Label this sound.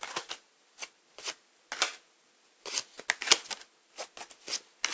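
playing cards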